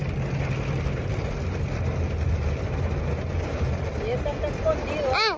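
Steady low rumble inside a car's cabin. Near the end a child's voice makes one short sound that rises and falls in pitch.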